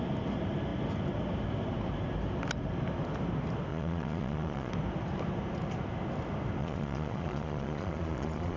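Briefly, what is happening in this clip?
Hudson-Bergen Light Rail trains and street traffic: a steady rumble.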